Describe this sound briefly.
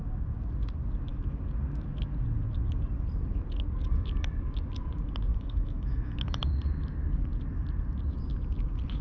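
A kitten crunching dry kibble close up: many quick, sharp crunches and clicks, over a steady low rumble.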